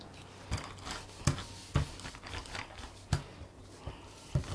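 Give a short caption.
Wide brush spreading acrylic paint across a gel printing plate in quick strokes.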